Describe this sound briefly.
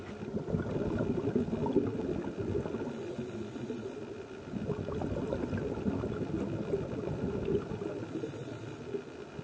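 Diver breathing through a scuba regulator underwater: a short hiss of each inhalation.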